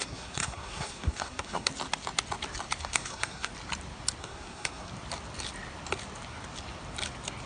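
A golden snub-nosed monkey chewing and smacking its lips on pieces of orange: a faint, irregular run of small clicks and smacks.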